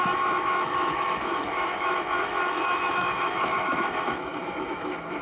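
Ryobi 36V HP brushless crushing shredder running with a steady motor whine while a leafy branch is drawn into its blade, with a few light cracks of wood being crushed.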